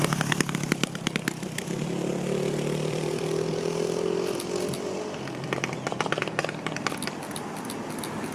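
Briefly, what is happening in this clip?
Diesel locomotive engines running as a train passes, a steady engine hum under rolling noise.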